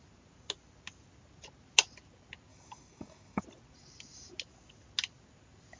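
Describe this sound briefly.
Plastic and metal internal parts of a Tippmann Cronus paintball marker clicking and tapping as they are handled and seated in the receiver half by hand: a dozen or so irregular sharp clicks.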